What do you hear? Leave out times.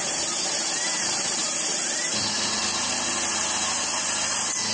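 CNC milling machine cutting metal: a steady high-pitched squeal of the spindle and cutter over a motor hum that shifts pitch in steps as the machine moves.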